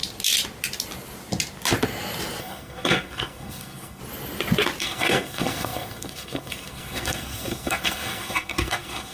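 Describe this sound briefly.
Cardboard graphics-card box being opened and unpacked by hand: irregular sharp taps and knocks of cardboard flaps, with rustling and crinkling of paper and packaging.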